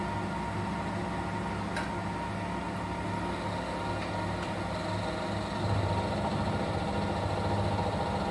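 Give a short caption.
Milling machine spindle running a freshly resharpened two-flute endmill through a light cut in a metal block, a steady machining whir with a pulsing hum.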